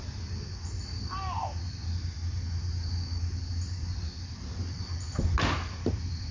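Baseball bat striking a ball off a batting tee: one sharp crack about five seconds in. A steady chorus of chirping insects runs underneath.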